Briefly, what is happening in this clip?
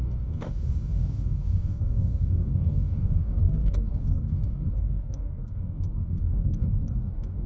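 Road and tyre rumble from a 2021 Honda HR-V Sport AWD on the move.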